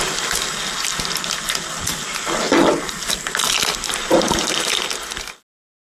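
A metal ladle scraping and clinking against a metal pot as it stirs and lifts thick okra curry, with irregular sharp clicks and a louder knock about two and a half seconds in. The sound cuts off to silence shortly before the end.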